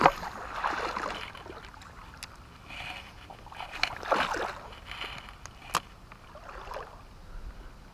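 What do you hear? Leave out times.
Shallow river water sloshing and splashing in irregular bursts, as of a person wading through it, with a couple of sharp clicks in between.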